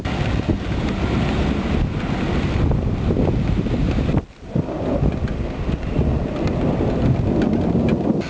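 Thunderstorm outdoors: wind buffeting the microphone and rain falling, over a heavy low rumble. The sound cuts out for a moment about halfway through.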